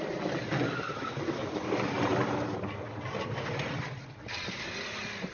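Acura CL's engine revving hard under heavy throttle as the car is driven hard around the lot, with a brief drop in level about four seconds in.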